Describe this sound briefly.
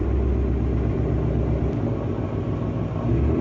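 A 2015 Ford Mustang GT's 5.0-litre V8 idles steadily through catless longtube headers, a custom X-pipe and Flowmaster Outlaw mufflers after sitting overnight.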